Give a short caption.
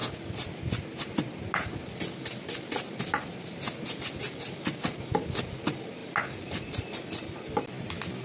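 Kitchen knife chopping shallots on a wooden cutting board.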